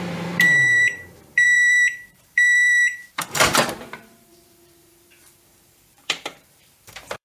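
Microwave oven finishing: its running hum winds down, then three high beeps about a second apart signal that the cooking time is up. A loud clunk follows as the door is released, then two short clicks near the end.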